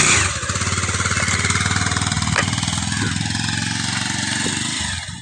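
Bajaj Pulsar 220F motorcycle's single-cylinder engine revved loudly as the bike pulls away, then running at a steady note that fades near the end as it rides off.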